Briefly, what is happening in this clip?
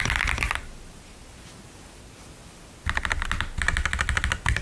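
Modded Akko ACR Pro Alice Plus mechanical keyboard (polycarbonate plate, stock Akko CS Crystal linear switches, Milk Cover cherry-profile PBT keycaps) typed on quickly and steadily.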